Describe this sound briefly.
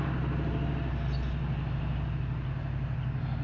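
A steady low hum with a fast flutter through it, like a motor running.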